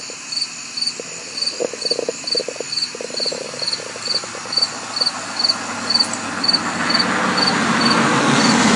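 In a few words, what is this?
insect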